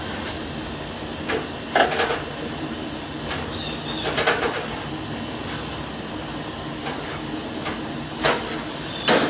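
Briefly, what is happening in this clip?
Scattered light clicks and scrapes of a metal spatula on a gas grill's grate, about a dozen short knocks spread through, over a steady low hum.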